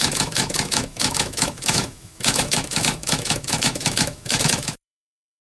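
Typewriter typing: a fast run of keystrokes with a brief pause about halfway, stopping suddenly a little after four and a half seconds in.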